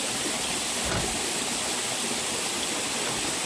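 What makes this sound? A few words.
knocking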